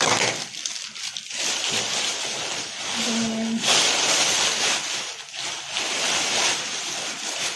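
Plastic packaging and a plastic carrier bag rustling and crinkling as decorations are handled and pulled out, with a few sharp plastic clicks at the start.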